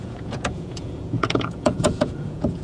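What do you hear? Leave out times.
Hand screwdriver turning out the T20 Torx screws in a car's dashboard radio trim: scattered small clicks and taps of the bit and screws against the plastic.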